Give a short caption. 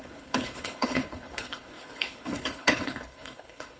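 Wooden spatula stirring mussels and shrimp in a frying pan.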